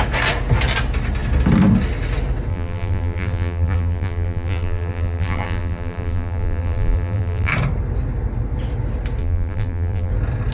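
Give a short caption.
Chopped vegetables scraped off a board into a saucepan of hot oil with a few clatters.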